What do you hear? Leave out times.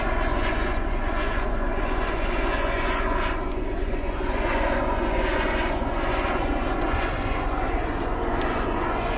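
Helicopter flying overhead, its engine and rotor running steadily.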